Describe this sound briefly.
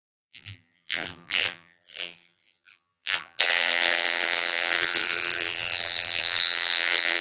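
A few short knocks.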